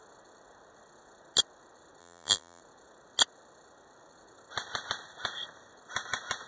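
Three sharp single cracks of airsoft fire, a little under a second apart, then a quicker run of clicks with rustling.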